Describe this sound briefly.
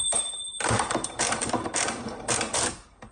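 Pilot P-3 pinwheel mechanical calculator cranked through a long division: rapid ratcheting clicks from the crank and pinwheels.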